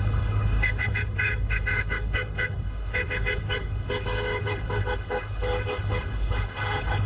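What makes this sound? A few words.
car horn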